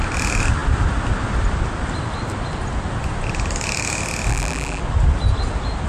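An animal call twice: a short one about half a second in and a longer, rough one about three and a half seconds in, over a steady low rumble.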